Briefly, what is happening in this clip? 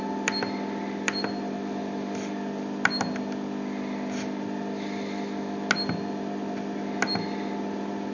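Control-panel keys on an Anton Paar Multiwave 3000 digestion microwave being pressed about fifteen times at irregular intervals. Most presses give a sharp click with a very short high beep, over the instrument's steady hum.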